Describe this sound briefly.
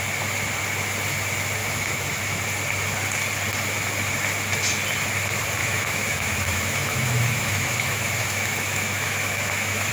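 Sliced onions sizzling steadily as they fry in hot oil in a pan, browning.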